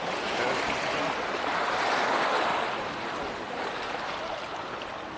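Small sea waves washing onto sand and rocks, one wave swelling louder about one and a half seconds in and then easing off.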